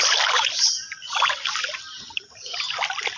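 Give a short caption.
Muddy canal water sloshing and splashing in repeated surges as a person wades through it.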